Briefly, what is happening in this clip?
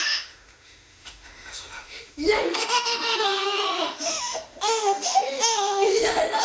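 Baby laughing in two long, high-pitched runs.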